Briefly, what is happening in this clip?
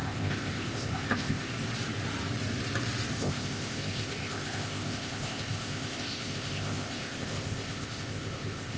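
A small motor runs steadily, a low hum under a constant hiss.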